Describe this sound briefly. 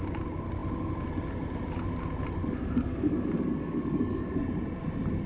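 Steady low engine drone, with faint ticks here and there.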